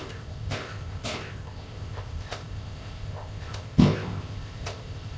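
Masking tape being peeled off a freshly sprayed bumper panel in short tugs, giving irregular sharp ticks, roughly one or two a second, with a louder snap a little before the end. A steady low hum runs underneath.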